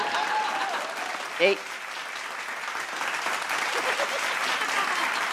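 Studio audience applauding, the clapping easing off slowly. A man gives a short shout of "Hey!" about one and a half seconds in.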